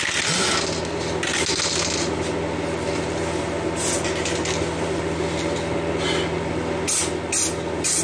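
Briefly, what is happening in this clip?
Aerosol spray-paint can spraying paint onto an alloy wheel rim in short bursts.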